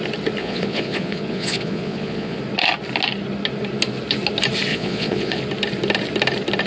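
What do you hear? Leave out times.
Torx driver clicking and ticking in quick, uneven runs as it backs aluminum bolts out of a Mercedes 9G-Tronic transmission's valve body.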